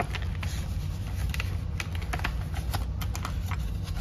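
Paper envelopes, a clear plastic binder pocket and paper money being handled: an irregular string of small rustles, crinkles and clicks over a steady low hum.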